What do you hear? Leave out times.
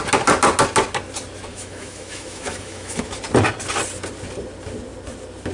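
Chopped chicken pieces pushed off a flexible plastic cutting board into a bowl.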